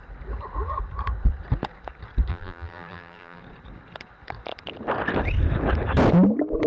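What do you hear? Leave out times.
Underwater sound of a river heard through a submerged camera.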